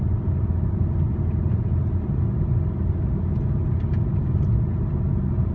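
Car cruising at a steady speed, heard from inside the cabin: an even low rumble of engine and tyre noise with no change in pace.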